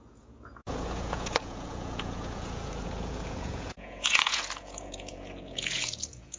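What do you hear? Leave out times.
Objects crushed under a car tyre on asphalt, heard as a series of sharp cracks and crunches from plastic items giving way. The crunches come in clusters.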